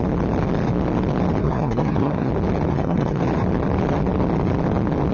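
Loud, steady, dense din of the tribe's drum and percussion band playing for the dancers, muddied into a rumbling roar on an overloaded camcorder microphone.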